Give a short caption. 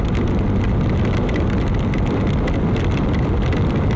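Steady loud rush of wind and rain on the microphone of a motorcycle riding at speed in a downpour, with the engine's even hum underneath.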